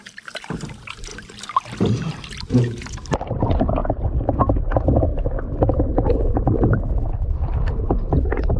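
Water sloshing and splashing as a peacock bass is let go into the river. About three seconds in, it turns to a louder, dull, muffled rush of water, which clears again near the end.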